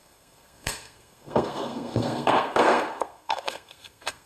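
A sharp snip, then rustling, scraping and a few small clicks as hands work the stripped end of a power cord, cutting away its filler string.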